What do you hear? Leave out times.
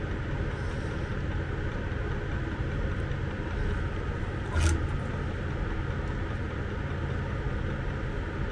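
A steady low mechanical hum with a few sharp clicks as small metal wire terminals are handled on a rubber bench mat.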